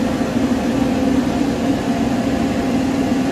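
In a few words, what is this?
spray can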